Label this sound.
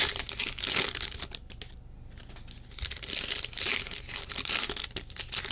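card pack wrapper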